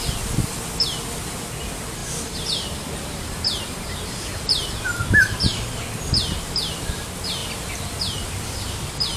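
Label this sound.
animal call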